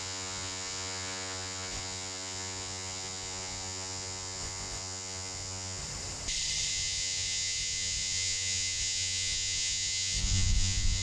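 Outdoor ambience: a steady high hiss that shifts abruptly about two-thirds of the way through. Near the end, a louder low rumble of wind buffets the microphone.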